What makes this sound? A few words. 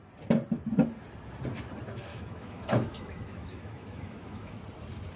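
knife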